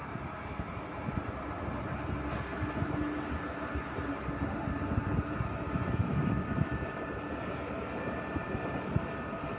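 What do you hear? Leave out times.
Motor scooter engine running steadily while riding, with wind gusting on the microphone.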